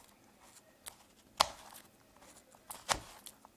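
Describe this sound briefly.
Homemade Rubik's cube being turned by hand: irregular clicks and scrapes as its layers turn, in quick clusters with short pauses between.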